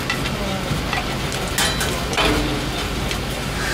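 A few faint clicks and then two sharper knocks about half a second apart a couple of seconds in, the second one the loudest with a short low ring, over a faint steady hum in a quiet room.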